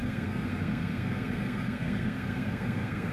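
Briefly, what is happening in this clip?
Steady low hum with a light hiss, the constant background drone of a workbench, with a couple of faint ticks.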